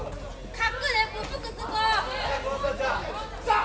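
Several high-pitched voices shouting and chattering over one another, with no clear words.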